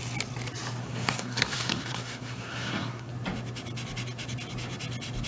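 Felt tip of an alcohol marker scratching over paper in short, quick strokes as colour is laid down, faint and densest in the second half. A couple of light clicks come right at the start.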